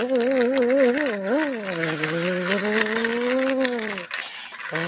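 A person's voice imitating a truck engine for a pushed plastic toy dump truck: a warbling hum that wobbles about three times a second, then a long held drone that rises gently and drops away about four seconds in, with a new drone starting near the end.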